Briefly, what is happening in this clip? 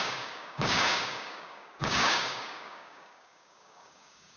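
Beretta Bobcat .22 LR pistol firing CCI Stinger rounds: seven sharp shots, four in quick succession.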